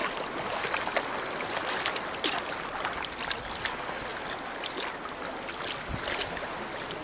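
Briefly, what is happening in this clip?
Sea water splashing and sloshing around a paddled canoe, with frequent irregular splashes and a few low thumps.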